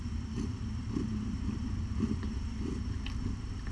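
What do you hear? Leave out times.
Mother cat purring steadily and loudly close to the microphone while nursing her kittens, with faint small clicks and rustles from the kittens moving on the bedding.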